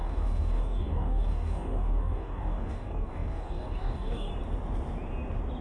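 Steady low outdoor rumble with a small bird chirping a few times, most of the chirps about four seconds in.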